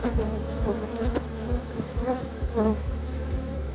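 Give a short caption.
Honeybees buzzing around a hive. Single bees pass close by with brief rising and falling whines over a steady low hum, with scattered light clicks.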